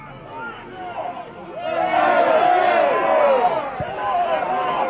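Several people at a football match shouting over one another, getting much louder about halfway through and staying loud.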